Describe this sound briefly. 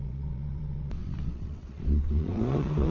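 Honda Civic Type R FL5's turbocharged 2.0-litre four-cylinder idling after cold starts through a resonator-deleted, straight-piped exhaust, in several short clips from behind the car and from inside the cabin.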